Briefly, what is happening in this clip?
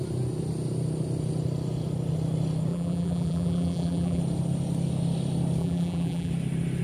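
A steady low motor drone with a thin, steady high whine above it. A couple of brief clicks come late on.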